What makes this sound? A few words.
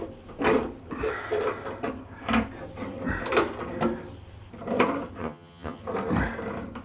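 pipe fittings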